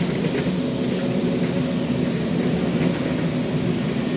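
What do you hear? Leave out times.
Yanmar mini excavator's diesel engine running steadily under hydraulic load as the machine works.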